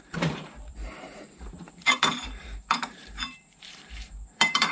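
Metal clinking of a socket and bar being worked and lifted off the double cardan driveshaft's centering-ball sleeve in a vise: a few scattered sharp clinks, with the loudest quick run of them near the end.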